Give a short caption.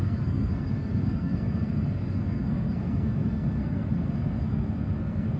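Steady, dense low rumble from a re-composed street field recording, with faint steady high tones above it.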